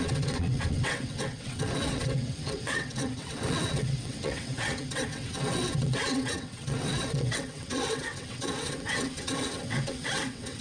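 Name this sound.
drain snake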